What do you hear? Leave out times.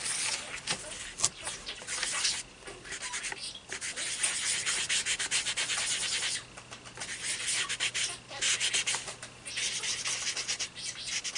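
Soft pastel being rubbed into paper in quick back-and-forth strokes.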